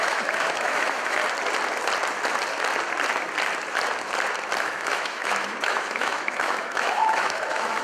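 Theatre audience applauding: many people clapping in a dense, even patter that holds steady throughout.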